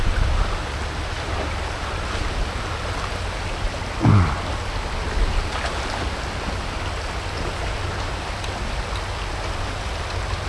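Shallow river current rippling and running steadily over stones. About four seconds in, a short sound slides down in pitch.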